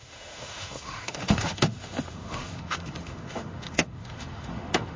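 Knocks and clicks from the cab of a Ram ProMaster van as the driver's door is opened and he climbs out, letting in outdoor background noise about a second in, then a sharp click about four seconds in as the hood release lever in the footwell is pulled.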